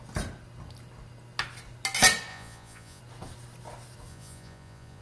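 Steel bench scraper knocking and clinking against a granite countertop: a few light knocks, the loudest about one and a half seconds in with a short metallic ring. A faint steady low hum runs underneath.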